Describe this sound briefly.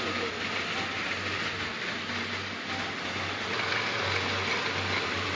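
Several battery-powered Tomy Plarail toy trains running on plastic track, making a steady whirring hiss of small motors and wheels.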